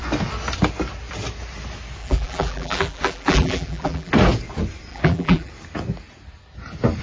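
Footsteps and handling knocks inside a sailing yacht's wooden cabin: a run of irregular thumps and clicks, the loudest about halfway through.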